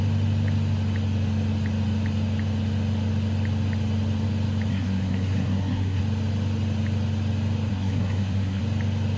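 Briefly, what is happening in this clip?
BMW M5 Competition's 4.4-litre twin-turbo V8 running at a steady low, even note.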